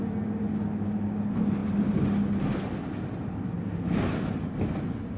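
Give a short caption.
Cabin sound of an Optare Solo single-deck bus driving along.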